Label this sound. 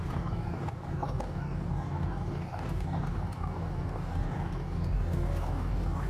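pouring liquid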